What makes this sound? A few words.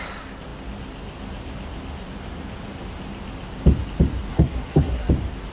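wall knocking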